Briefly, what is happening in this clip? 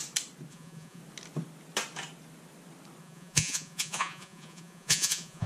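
Self-adjusting wire stripper clamping and stripping insulation off a wire: sharp snapping clicks in short clusters.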